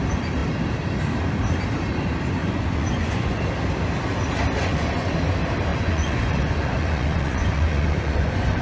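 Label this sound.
train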